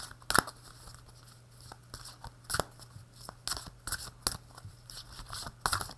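A tarot deck being shuffled by hand, cards and cloth rustling, with irregular sharp snaps a second or so apart.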